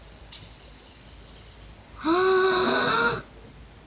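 A child's voice making one drawn-out, breathy wordless sound about a second long, starting a little over two seconds in. A faint click comes about half a second in.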